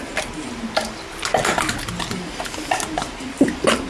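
A dog chewing a strand of spaghetti, with scattered light clicks and smacks, several of them in the second half.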